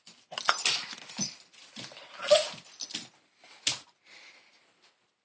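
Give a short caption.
A dog making short, excited vocal noises in irregular bursts while it goes after a laser pointer's dot.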